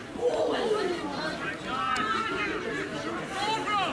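Several voices shouting and calling out across the pitch as camogie players contest the ball, some calls high and held. A single sharp click comes right at the start.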